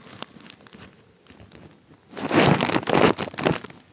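A burst of rustling, crinkling noise lasting about a second and a half, starting a little past halfway through. Before it there is near silence.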